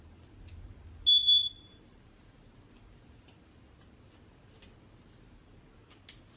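Smoke alarm chirping once, a short high-pitched beep about a second in: the low-battery warning of an alarm whose batteries need changing.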